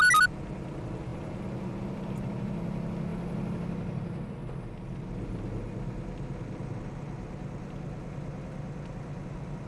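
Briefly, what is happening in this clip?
Steady drone of a semi-truck's diesel engine and road noise, heard inside the cab through a dashcam.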